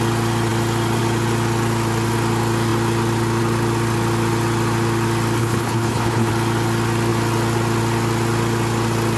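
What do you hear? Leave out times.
Briggs & Stratton 6 hp, 190 cc single-cylinder engine on a Scotts by Murray push mower running steadily on its rebuilt replacement carburetor.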